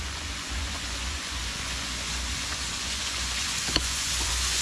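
Steady hiss of water splashing down a wet rock face, with a low rumble coming and going underneath and a single light click about four seconds in.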